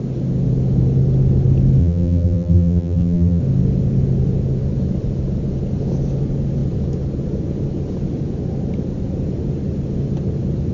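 Bass boat's electric trolling motor running with a steady low hum, swelling about half a second in.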